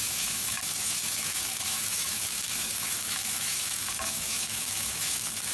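Garlic, ginger and sliced red chillies sizzling in hot oil in a metal pan, stirred with a silicone spatula. The aromatics are being fried briefly to take off their raw edge. A steady hiss runs through, with a few light clicks, the sharpest about three and a half seconds in.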